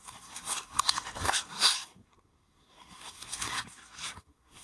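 Crinkling and rustling of a vacuum-sealed plastic pack of meat being handled and scraped against a cardboard box, in two bursts of about two seconds each and a short one near the end.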